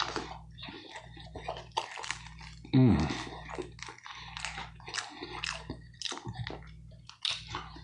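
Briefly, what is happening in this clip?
A person chewing a mouthful of DiGiorno pan pizza crust close to the microphone: moist mouth clicks and light crunches.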